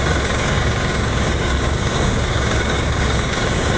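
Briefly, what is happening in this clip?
Mount Washington Cog Railway steam locomotive working on the rack railway, a steady loud rumble and rush of mechanical noise with no let-up.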